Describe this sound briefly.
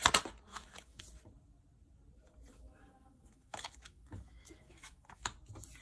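Tarot deck shuffled in the hands.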